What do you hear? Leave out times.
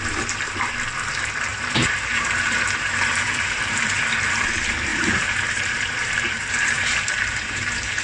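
Chicken and dried mushrooms in their sauce sizzling steadily in the pan.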